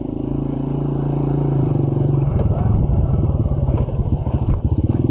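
Small underbone motorcycle engine running as it approaches, growing steadily louder, its note turning rougher and more pulsing about halfway through as it slows.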